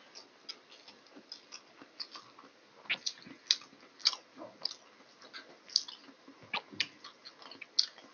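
Close-miked chewing of a mouthful of rice and banana-flower curry, with irregular wet mouth smacks, several a second.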